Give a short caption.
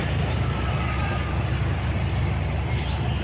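Harbour background: a steady low mechanical hum with a few faint, short high chirps.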